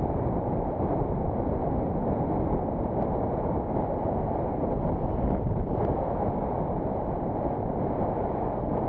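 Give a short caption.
Heavy, steady wind rush on the microphone of a camera riding on a moving motorbike, with road noise mixed in.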